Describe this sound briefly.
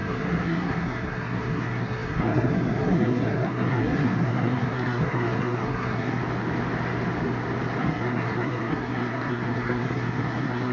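2019 VW Golf R driving at road speed, heard from inside the cabin: a steady engine drone over continuous tyre and road noise.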